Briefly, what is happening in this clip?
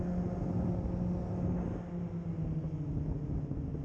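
Inshore rescue hovercraft running loudly on sand, its engines and propeller fans making a steady noise whose pitch shifts a few times as it gets under way.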